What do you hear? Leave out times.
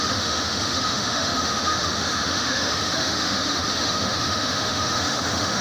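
Combine harvester running steadily under load as it cuts and threshes standing rice, a constant dense mix of diesel engine and threshing machinery.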